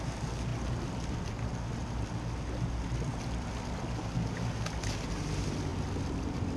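Boat engine idling with a steady low hum, under wind on the microphone, with a couple of short clicks, one about four and a half seconds in.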